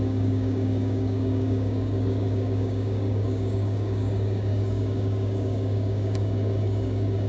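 Steady low hum made of several held tones, the lowest the strongest, unchanging throughout.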